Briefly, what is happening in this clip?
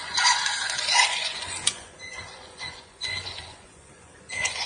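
RC truck's drive motor and gears whining in bursts.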